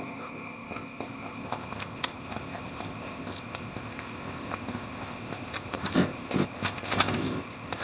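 A person eating by hand close to the microphone: irregular wet chewing, biting and small crunches begin about five and a half seconds in. Before that there is only a faint steady hum.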